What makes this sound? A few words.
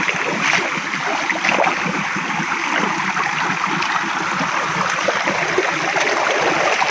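stream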